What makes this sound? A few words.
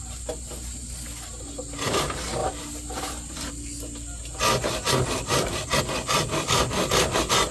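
hand saw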